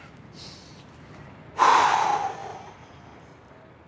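A man takes a faint breath in, then lets out one loud, sharp breath about two seconds in that fades over about a second.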